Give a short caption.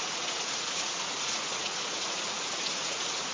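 Cauliflower (gobhi) kabab patties shallow-frying in hot oil in a pan: a steady sizzle with fine crackling.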